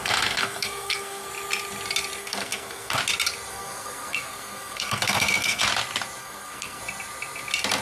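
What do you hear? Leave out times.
Lego Great Ball Contraption double bucket wheel module running: a steady motor and gear whir under irregular bursts of small plastic balls clicking and clattering as the buckets carry and tip them.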